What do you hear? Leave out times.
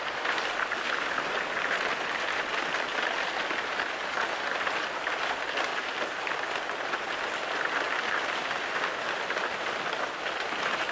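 Thin plates of fresh lake ice breaking and sliding over one another as a floe is pushed ashore and stacks up: a loud, dense, continuous crackling and tinkling of countless small impacts.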